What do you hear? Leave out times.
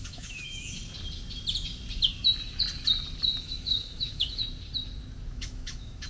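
Birds calling.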